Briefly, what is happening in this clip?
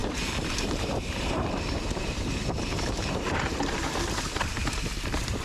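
Wind buffeting a body-mounted action camera's microphone and tyres rumbling over a dirt trail as a Kona Process 153 mountain bike rides downhill at speed, with many small knocks and rattles from the bike over bumps.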